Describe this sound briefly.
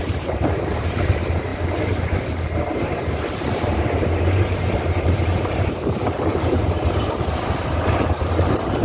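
Longtail boat engine running steadily under way, a constant low drone, with wind buffeting the microphone and water rushing along the hull.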